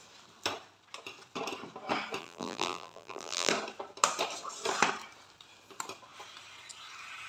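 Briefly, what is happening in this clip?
Metal spoon scraping and clinking against a pan while stirring and pressing a thick rice-flour dough, in uneven strokes with two short pauses.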